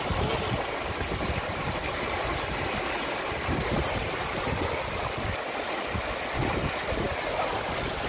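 River water rushing steadily over a shallow rocky rapid.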